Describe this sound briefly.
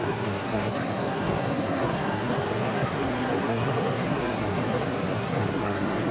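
E926 'East i' Shinkansen inspection train pulling in to a stop.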